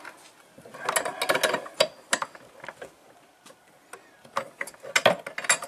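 Steel ring spanner clicking and rattling against a chainsaw's clutch as it is fitted and worked to loosen it. The clicks come in two quick clusters, about half a second in and again near the end.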